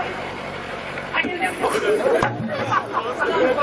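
Speech from the stage, amplified through a PA, with chatter.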